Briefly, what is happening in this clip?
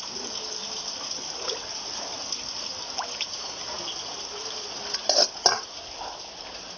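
Hands sloshing and splashing water in a plastic basin while handling live, freshly caught fish, over a steady high hiss.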